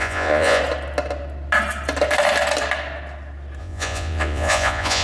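A bunch of metal keys jingling and clinking in a run of small, sharp clinks as they are handled and set down, over a steady low hum.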